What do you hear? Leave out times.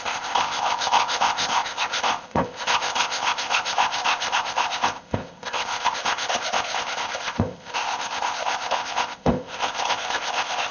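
Round file rasping back and forth inside the worn hub of a plastic lawn mower wheel, reaming the bore out to take a metal spacer.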